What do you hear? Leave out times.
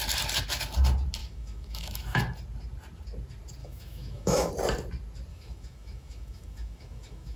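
A spoon scraping and tapping and paper cupcake liners rustling as cake batter is portioned into a metal muffin tin. The sounds come as about six short scrapes and rustles.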